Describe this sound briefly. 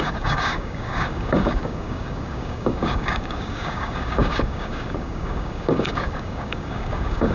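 Kayak paddling.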